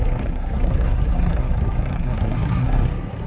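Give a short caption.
Heavy diesel truck engine running steadily.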